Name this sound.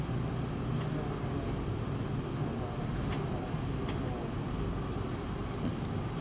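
tow truck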